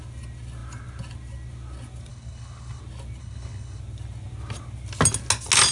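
A few sharp metal clinks about five seconds in, as a hex key and the metal gearbox housing are handled, over a steady low hum.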